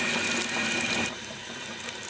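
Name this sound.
meat grinder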